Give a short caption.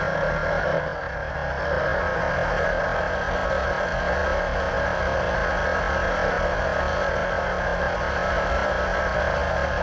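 Blade 350 QX quadcopter's electric motors and propellers whining steadily in flight, heard from the drone's own camera, the pitch shifting slightly.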